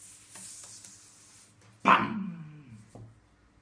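A hissing noise, then about halfway in a sudden loud vocal cry that falls steadily in pitch over about a second: a mock gunshot-and-dying sound between the person and the parrot.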